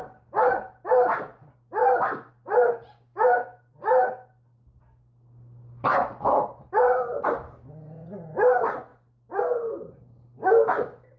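A Treeing Walker Coonhound barking repeatedly. There is a run of about seven evenly spaced barks, about three every two seconds, then a pause of a second or so, then a second run of barks.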